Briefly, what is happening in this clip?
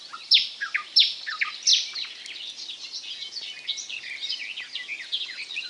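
A chorus of songbirds singing and calling, with many short chirps and trills overlapping throughout.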